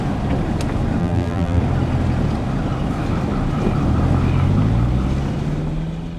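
A vehicle engine running over rough noise, its pitch climbing between about four and six seconds in, then cut off abruptly just before the end.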